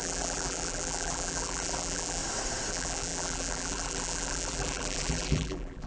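Kitchen faucet running hot water into a plastic pitcher, a steady hiss that cuts off near the end with a brief knock.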